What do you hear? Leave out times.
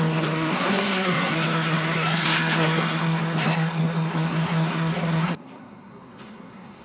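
Heavy machinery at a concrete pour running steadily with a low, even hum and scattered clanks and knocks.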